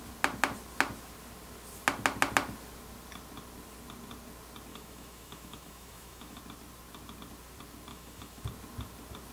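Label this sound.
laptop trackpad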